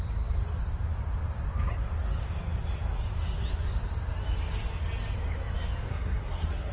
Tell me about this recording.
Sheepdog trials ... open lavaliers clipped to sandwich box ... plenty of background noise ...